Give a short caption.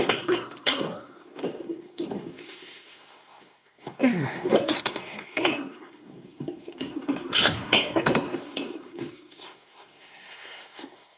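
Irregular metallic clinks and scrapes of steel pipe fittings and a pipe wrench as a nipple and fitting are threaded into the bottom tapping of a cast iron radiator and tightened.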